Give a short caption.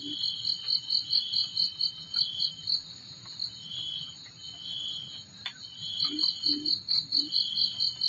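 High-pitched insect chorus.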